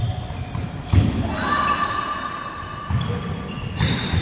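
Volleyball rally on a wooden court: sharp thuds of the ball being hit about a second in and again near the end as it is spiked into a block, with athletic shoes squeaking on the floor in between.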